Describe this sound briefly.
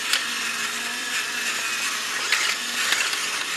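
Battery-powered salt and pepper mill running, its small motor whirring steadily as it grinds seasoning onto the steak.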